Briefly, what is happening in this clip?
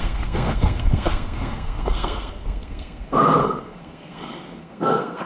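Mountain bike ridden over a dirt forest track, heard from a rider-mounted action camera: tyres crunching on dirt and gravel, the frame rattling over bumps, and wind rumble on the microphone.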